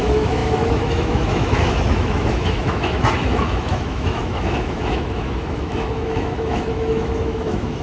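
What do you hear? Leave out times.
Hiroshima Electric Railway "Green Liner" articulated tram pulling away, its motor whine rising in pitch as it gathers speed. Its wheels click over the track now and then above a steady low rumble.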